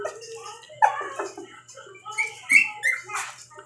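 Nineteen-day-old puppies whimpering, a string of short high squeaky calls.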